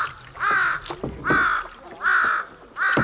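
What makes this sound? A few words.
crow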